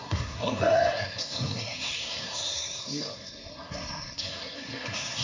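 Basketball bouncing repeatedly on a hardwood gym floor during play, echoing in the large hall, with a loud shout from a player about half a second in.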